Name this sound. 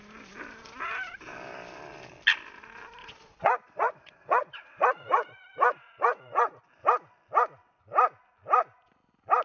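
raccoon dog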